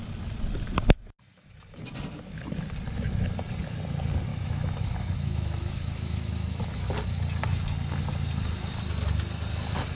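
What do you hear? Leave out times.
Off-road 4x4's engine running at low revs as it crawls over a rocky lane, with sharp clicks of stones under the tyres.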